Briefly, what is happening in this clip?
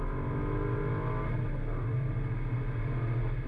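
Subaru Impreza WRX's turbocharged flat-four engine heard from inside the cabin while being driven hard on track, its note rising and falling as the car accelerates and slows through the corners, over a constant road and drivetrain drone.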